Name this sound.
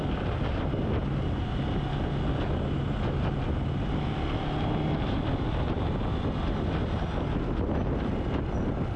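motorcycle engine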